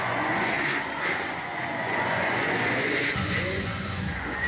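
Freestyle motocross motorcycles' engines revving, their pitch rising and falling, with a sharp rev-up near the end.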